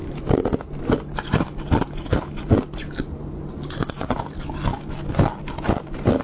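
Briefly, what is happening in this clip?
Clear hard ice being bitten and chewed close to a clip-on microphone: rapid, sharp cracking and crunching, bite after bite.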